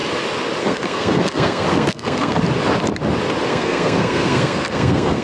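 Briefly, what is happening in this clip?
Heavy storm surf from a tropical storm, crashing and churning against rocks, with strong wind buffeting the microphone.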